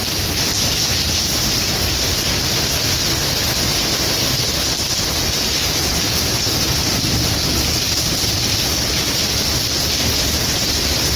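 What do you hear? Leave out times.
Heavy rain pouring steadily onto pavement, flooded tarmac and parked cars, a continuous dense hiss of falling water.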